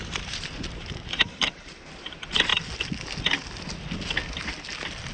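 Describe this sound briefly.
Wind buffeting the microphone in a steady low rumble.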